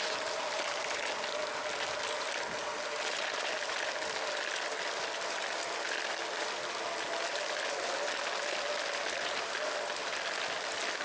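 Steady rushing hiss of a bicycle on the move, tyres running on the road, with frequent light rattles.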